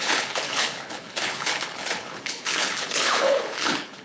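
Plastic Oreo package wrapper crinkling in quick irregular rustles as it is handled and the cookie tray is pulled out. The crinkling is loudest about three seconds in and dies away near the end.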